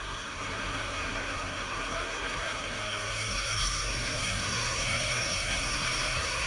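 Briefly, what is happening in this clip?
Small go-kart engine heard onboard, its buzz climbing in pitch as the kart accelerates.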